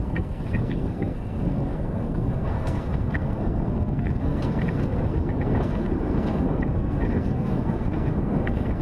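Wind buffeting an action camera's microphone as a downhill mountain bike rolls fast down a dirt trail, a steady loud rumble. Scattered light clicks and rattles from the bike and tyres over the rough ground run through it.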